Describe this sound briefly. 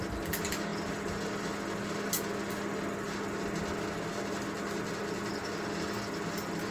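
Steady mechanical hum of a background machine, with a few light metallic clicks from a screwdriver working at the joint of the pump's motor and housing.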